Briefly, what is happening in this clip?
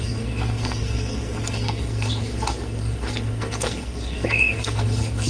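Irregular metallic clicks and ticks of hand tools working the car battery's terminal clamps and hold-down. A bird calls several times in the background with short falling whistles.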